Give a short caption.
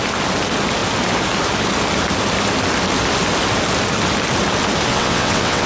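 Gentle rain falling steadily.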